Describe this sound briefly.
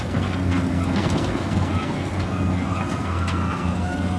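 Heavy diesel machinery running steadily.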